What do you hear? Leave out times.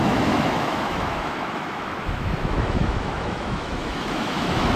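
Small sea waves breaking and washing up a pebble beach.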